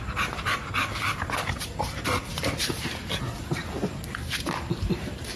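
American Bully dog panting close to the microphone in quick short breaths during play, with a few sharper clicks near the end.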